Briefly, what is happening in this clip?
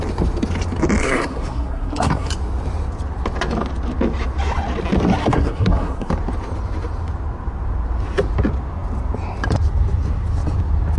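Hands unfastening a Ford Mondeo's rear tail-light assembly: scattered clicks and taps of plastic fittings and tools.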